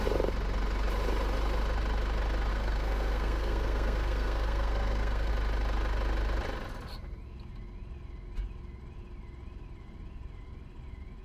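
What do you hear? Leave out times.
Road, tyre and wind rush recorded inside the front wheel well of a moving Infiniti Q50, with a strong low rumble.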